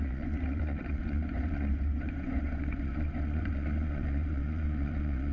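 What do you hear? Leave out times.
Polaris ATV engine running steadily while riding a dirt trail, picked up by a camera mounted on the machine itself, with a heavy low rumble throughout.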